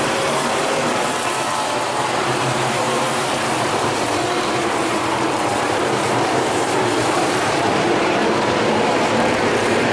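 A pack of Thunder Stock race cars running hard together on a dirt oval, their many engines blending into one steady, dense wash of engine noise.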